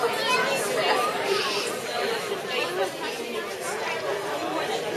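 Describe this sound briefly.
Crowd chatter in a large hall: many children and adults talking at once, steady, with no single voice standing out.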